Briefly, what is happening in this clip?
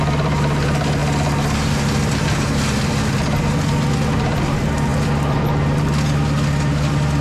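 Small tractor's engine running steadily under heavy load while its mulcher shreds dense, woody blackberry brambles, a continuous engine drone under a thick shredding noise.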